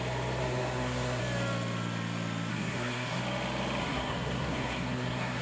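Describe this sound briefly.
Kubota BX2370 compact tractor's three-cylinder diesel engine running steadily at working speed. Its note dips and recovers several times as the front-loader bucket pushes into the dirt and takes load.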